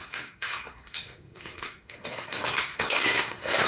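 Clear plastic poly bags crinkling and rustling as packaged wax melts are handled, in irregular bursts that grow loudest near the end.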